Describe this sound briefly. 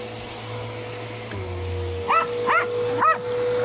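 A small dog barking sharp, high yips in quick bursts of two to five, dozens in all, at an upright vacuum cleaner. The vacuum's motor runs steadily underneath with a constant hum and whine.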